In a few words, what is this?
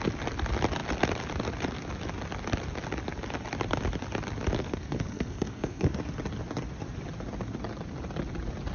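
rain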